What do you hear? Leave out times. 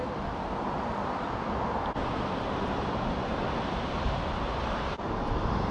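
Steady outdoor rushing noise.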